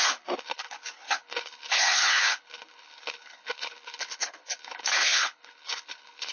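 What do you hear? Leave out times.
Quarter-inch plywood dividers sliding and scraping into place in the slots of a wooden shelf.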